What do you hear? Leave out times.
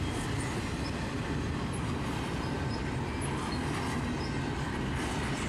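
Double-stack intermodal freight train's well cars rolling past close by: a steady rumble of steel wheels on rail, with scattered clicks and occasional short, high wheel squeals.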